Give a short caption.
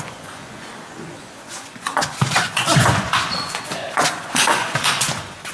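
Table tennis rallies.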